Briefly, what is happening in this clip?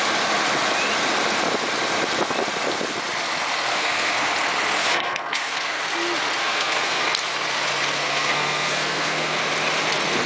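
A fire engine's motor and pump run with a steady low drone under a loud, continuous rushing hiss.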